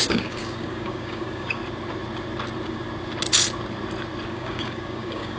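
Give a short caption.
Spaghetti being eaten with a fork from a wooden plate: chewing, and the fork clicking against the plate now and then.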